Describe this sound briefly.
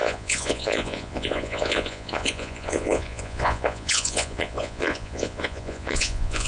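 Close-up mouth sounds of a person chewing chocolate desserts.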